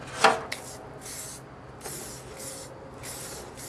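Aerosol rattle can of spray paint hissing in repeated short bursts, about two a second, with a loud sharp click about half a second in. The can's nozzle is used and not blown out, and is not spraying at its best.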